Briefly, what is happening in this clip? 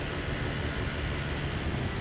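Steady rushing noise of propellers and wind in flight.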